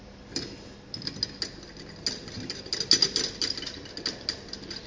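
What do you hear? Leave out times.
Quick, irregular clinks and rattles of laboratory glassware as the titration beaker holding the electrodes is handled.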